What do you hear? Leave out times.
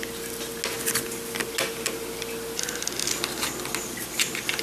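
Scattered clicks and taps of a small Phillips screwdriver and fingers on the hard plastic body of a Syma X5C quadcopter as its little screws are taken out.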